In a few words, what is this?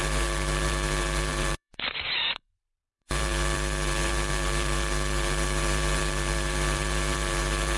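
photo booth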